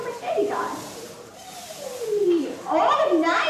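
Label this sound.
children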